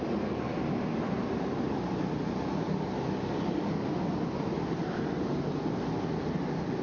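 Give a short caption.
Small petrol go-kart engines running steadily as karts lap an indoor track, a loud continuous drone of engine and tyre noise.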